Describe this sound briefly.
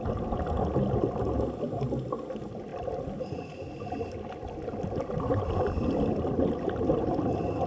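Underwater sound heard through a camera housing: a muffled rumble with gurgling surges as the scuba divers breathe out bubbles through their regulators.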